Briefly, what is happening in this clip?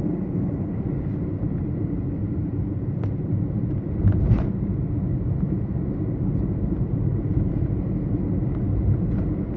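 Steady road and engine noise heard from inside a moving car's cabin.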